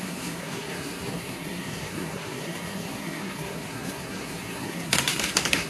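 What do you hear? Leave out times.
A steady low mechanical hum.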